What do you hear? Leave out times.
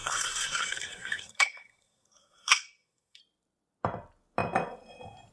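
A wine bottle is handled and opened with several knocks and a low thump.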